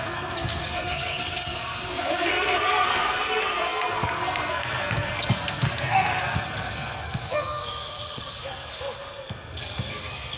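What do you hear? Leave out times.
Basketball being dribbled on a hardwood gym floor during a game, with repeated thumps, under players' voices calling out. The sound echoes in a large hall.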